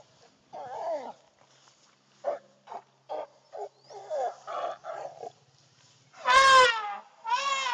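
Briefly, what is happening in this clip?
Elephants calling: a run of short squeaks and chirps.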